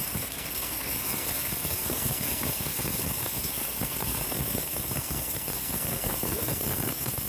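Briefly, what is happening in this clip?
Homemade bandsaw mill running steadily, its blade sawing through hard jowar (johar) wood to cut it into 6×12 beams.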